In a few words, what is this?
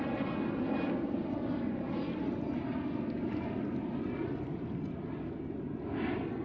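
engine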